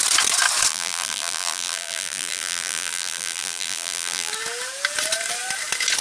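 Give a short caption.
Utility knife blade scraping and trimming the cork handle of a fishing rod, cleaning excess glue off the joint.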